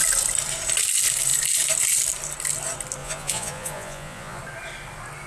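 Dry-roasted whole cumin and coriander seeds and dried red chillies pushed off a pan with a spatula, rattling and pattering into a glass grinder jar for about three seconds.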